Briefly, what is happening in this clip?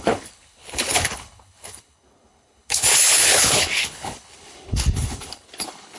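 A cardboard shipping box being opened and unpacked by hand.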